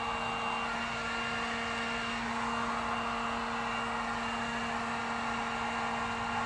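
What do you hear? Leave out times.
Electric heat gun running steadily, a constant fan hum and blowing, post-heating freshly applied vinyl wrap film.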